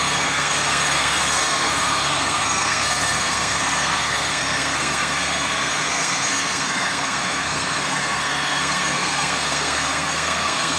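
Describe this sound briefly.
Cessna LC42-550FG Corvalis's six-cylinder piston engine and propeller running at low taxi power, a steady drone.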